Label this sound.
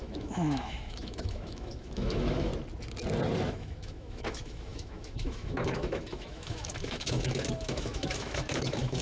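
fish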